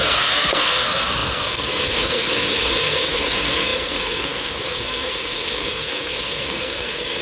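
Onions, tomatoes and green chillies sizzling steadily as they fry in hot oil in a steel pot over a wood fire, with a ladle stirring. The sizzle cuts off abruptly near the end.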